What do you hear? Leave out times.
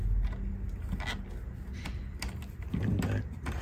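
Sharp plastic clicks and light rattling as a wire harness and its connector are handled and pushed into a socket inside an HP Color Laser MFP 178nw printer.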